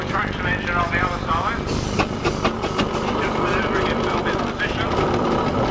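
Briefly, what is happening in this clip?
Steam traction engine running, its flywheel turning.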